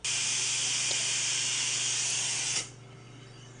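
A steady hiss from dental equipment starts suddenly and cuts off after about two and a half seconds, over a low steady hum that carries on.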